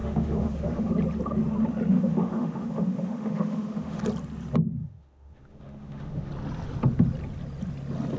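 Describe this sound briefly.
A solo canoe being paddled: paddle strokes in the water and water moving along the wooden hull, with the odd knock, picked up by a camera fixed to the canoe, unevenly loud with brief lulls.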